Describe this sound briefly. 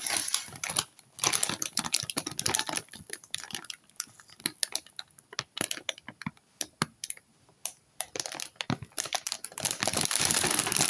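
Plastic food packaging crinkling and rustling as it is handled, in repeated spells with pauses.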